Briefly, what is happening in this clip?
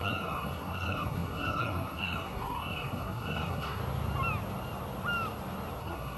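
A bird calling over and over.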